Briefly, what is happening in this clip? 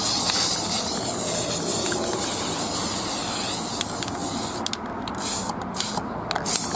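Aerosol spray-paint can spraying a light coat of dark copper paint.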